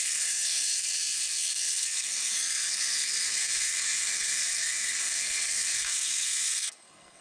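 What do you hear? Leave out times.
Zorki-4 rangefinder camera mechanism: a few small clicks and a short ratcheting burst as its controls are worked.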